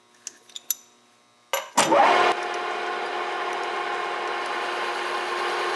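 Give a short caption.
A few clicks and knocks as a steel bearing roller is set in a metal lathe's chuck.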